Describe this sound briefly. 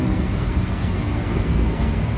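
Great Western Railway diesel passenger train moving alongside the platform, its engines giving a steady low drone with a faint high whine.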